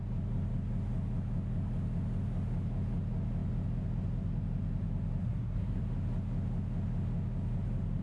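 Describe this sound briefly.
Large marine diesel engines running steadily at sea: a deep, even drone with a fast pulse, over the wash of the sea.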